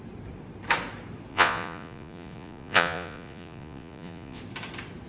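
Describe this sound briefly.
Metal fittings of a Dorma folding sliding glass wall.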